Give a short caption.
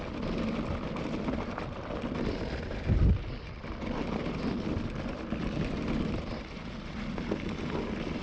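KTM Ultra Fire 27.5 mountain bike rolling fast over leaf litter and cobbles, tyre noise and crackling leaves mixed with steady wind rumble on the chest-mounted action camera's microphone.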